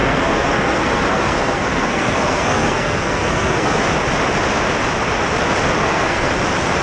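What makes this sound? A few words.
wind noise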